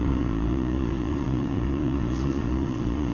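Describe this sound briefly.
Steady low mechanical hum and rumble.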